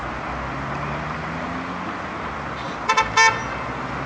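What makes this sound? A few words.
car horn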